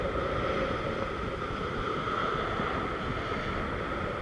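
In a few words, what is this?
ocean waves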